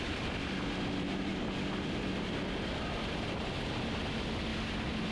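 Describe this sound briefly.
Outboard motor driving a motorboat at speed, its steady hum carried over strong wind on the microphone and rushing water from the wake.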